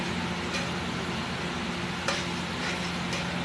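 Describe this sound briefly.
Flat metal spatula scraping and clacking on a large flat pav bhaji griddle as the masala is worked, with a steady sizzle underneath. There are about eight sharp metallic clacks spread through.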